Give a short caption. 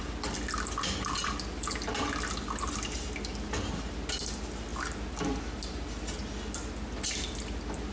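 Hot milk in a stainless steel pot being stirred with a silicone spoon while a thin stream of citric acid solution is poured in to curdle it: faint, irregular liquid drips and small splashes mixed with light clicks of the spoon against the pot.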